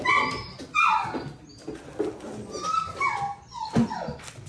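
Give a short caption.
A dog whining in short, high whimpers that bend up and down, again and again, among sharp clicks.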